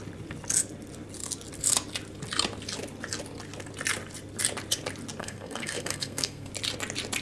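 A Yorkshire terrier crunching and chewing pieces of raw kohlrabi, a rapid, irregular series of short crunches.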